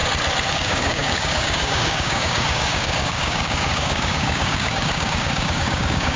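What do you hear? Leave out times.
Two-wheel walking tractor's single-cylinder diesel engine running with a loud, rapid, steady chugging.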